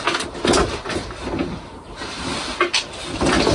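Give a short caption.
A few knocks and scrapes of a hinged cold-frame lid being lifted and lowered on its wooden box.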